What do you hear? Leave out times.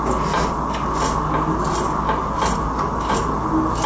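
Small kitchen knife cutting a raw carrot held in the hand over a pot.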